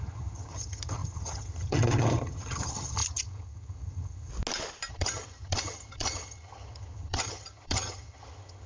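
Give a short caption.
Semi-automatic pistol firing a long string of shots at steel targets.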